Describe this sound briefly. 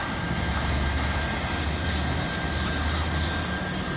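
Handheld hot-air plastic welder running steadily, a rushing blower noise with a thin high whine, as its nozzle heat-welds a seam in dam liner sheeting.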